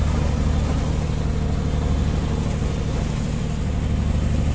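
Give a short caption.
Engine of a shotcrete spraying machine running steadily, with a noisy hiss over its low drone.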